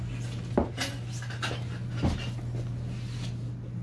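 A spoon clinking and scraping against a stainless steel mixing bowl as cupcake batter is scooped out, a few sharp clinks standing out, over a steady low hum.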